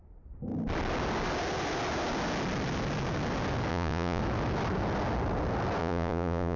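Chunma surface-to-air missile launching from its launcher vehicle: the loud, steady roar of its solid-fuel rocket motor, starting abruptly about half a second in.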